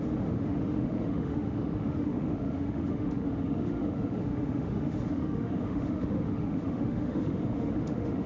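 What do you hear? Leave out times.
Steady cabin noise inside an Airbus A320 on approach, heard from a window seat beside the wing engine: the jet engine's low hum and the rush of airflow over the fuselage, with a faint steady whine above it.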